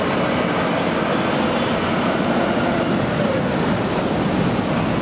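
London double-decker bus (New Routemaster type) driving past in city street traffic: steady engine and road noise with a faint drone.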